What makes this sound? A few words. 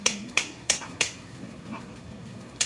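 hammer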